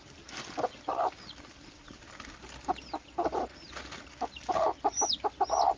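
Chickens clucking in quick runs of short notes, with many thin, high peeps falling in pitch over them, like a hen with her chicks.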